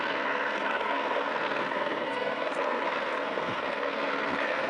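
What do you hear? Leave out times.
Eurocopter AS350-family (Squirrel) helicopter flying low nearby: steady rotor and turbine noise with a whine of several held tones.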